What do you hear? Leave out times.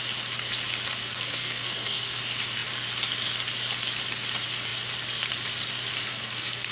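Spinach sautéing in a hot stainless steel skillet: a steady frying sizzle with scattered crackles and pops. A steady low hum runs underneath.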